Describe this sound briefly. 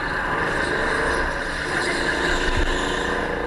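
Go-kart heard from on board, its motor running hard through laps, the pitch rising and falling again and again as the driver accelerates and lifts through the corners, over a steady high-pitched drone.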